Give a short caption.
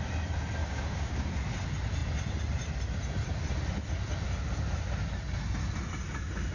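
Slow-moving CSX freight train passing close by. Its two lead diesel locomotives run past first.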